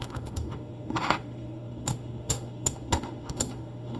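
Small lead weights being pressed into the metal chassis and interior tub of a Hot Wheels 1:64 F-150 toy truck: a string of light, irregular clicks and taps of metal on metal and plastic.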